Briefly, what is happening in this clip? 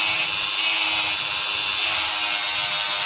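Handheld electric rotary tool running steadily with a high-pitched whine, its fine bit carving into the wood of a pipe.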